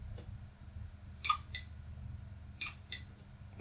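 Two pairs of short, sharp clicks about a second and a half apart, each pair a press and release of a pushbutton. The button is on the PLC's external input, and each press decrements the counter by one.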